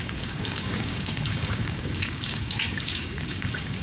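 Rain falling, with many irregular close drops ticking.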